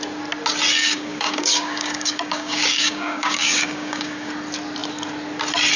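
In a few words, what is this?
spoon stirring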